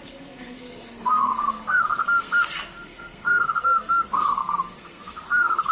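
Local zebra dove (perkutut) singing: about five phrases of quick, clipped coo notes, the first about a second in, each phrase loud and separated by short pauses.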